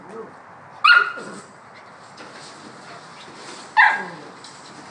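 Bouvier des Flandres puppy barking twice: two sharp, high-pitched barks about three seconds apart.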